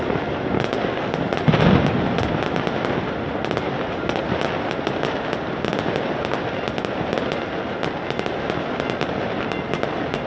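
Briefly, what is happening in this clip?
Many fireworks and firecrackers going off across a city at once: a dense, continuous crackle of overlapping bangs.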